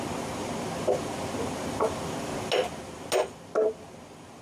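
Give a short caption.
A sledgehammer drives a steel splitting wedge into a log to split it lengthwise along the grain.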